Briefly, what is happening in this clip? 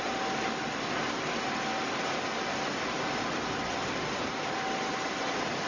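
Loud, steady noise of a running PE extrusion coating line's machinery.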